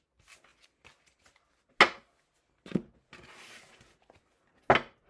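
Tarot card decks being handled on a tabletop: a few sharp knocks as decks are set down, about one and a half, two and a half and four and a half seconds in, with a short rustle of cards sliding between them.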